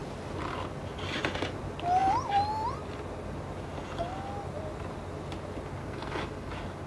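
LOVOT companion robot making two short, creature-like cooing calls: a wavering one that rises and falls about one and a half seconds in, and a shorter, gently arching one a couple of seconds later.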